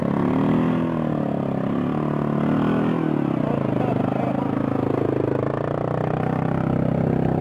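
ATV (quad bike) engine running close by, its revs rising and falling again and again.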